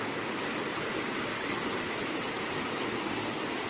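Steady rushing of a river flowing, an even, unbroken water noise.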